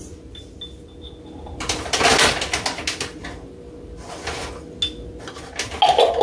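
Kitchen handling sounds from preparing food: a rustling scrape about two seconds in, a softer one later, then a quick run of light clinks from utensils or cookware near the end.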